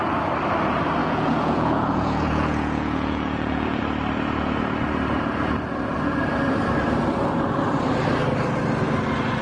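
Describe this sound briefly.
Bombardier Dash 8 Q400 running its twin Pratt & Whitney PW150A turboprops while taxiing: a steady, loud propeller and engine drone.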